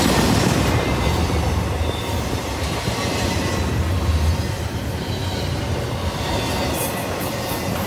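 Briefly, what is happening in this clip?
Q020 intermodal freight train's container and trailer cars rolling past close by: a steady rumble of steel wheels on rail, with occasional clicks and a thin high squeal from the wheels.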